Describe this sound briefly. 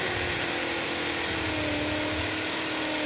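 Bauer cordless drill boring anchor holes into a concrete floor.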